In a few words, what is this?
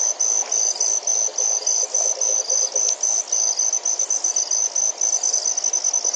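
insect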